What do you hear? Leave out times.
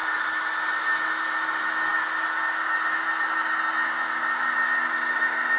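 Gauge 1 model train, a Fine Models SBB BDe 4/4 electric railcar with lightweight steel coaches, running past on metal track: a steady whirring of wheels and motor.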